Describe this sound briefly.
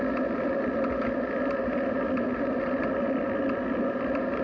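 Steady, even rushing noise picked up by a camera on a moving bicycle: wind and road noise while riding at around 20 km/h, with a constant hum-like drone underneath.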